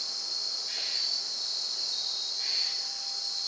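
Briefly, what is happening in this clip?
A steady, high-pitched chorus of insects such as crickets chirring, pulsing slightly.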